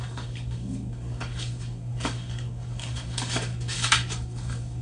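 Paper and cardboard rustling in several short, scattered handling noises as a printed instruction manual and its white box are turned over in the hands, over a steady low hum.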